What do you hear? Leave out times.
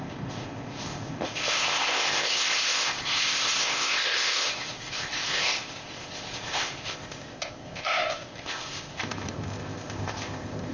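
Kitchen cooking sounds.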